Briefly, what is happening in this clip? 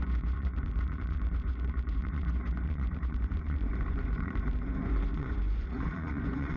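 Polaris snowmobile's two-stroke engine running hard under throttle, loud.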